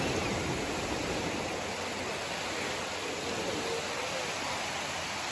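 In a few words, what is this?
surf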